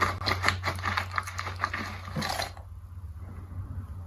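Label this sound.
peanuts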